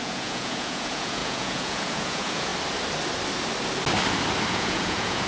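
Waterfall: a steady rush of falling water, with a brief thump about three and a half seconds in.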